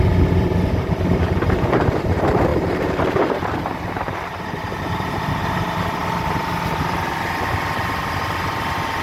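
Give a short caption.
Motorboat's diesel engine running steadily under way, a continuous low drone.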